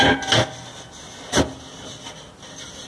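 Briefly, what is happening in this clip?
Stainless steel perforated filter plate clicking and knocking against the inside of a Grainfather malt pipe as a hand presses it down into place: a run of irregular metallic clicks.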